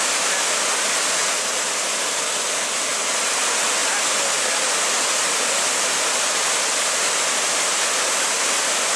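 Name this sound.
waterfall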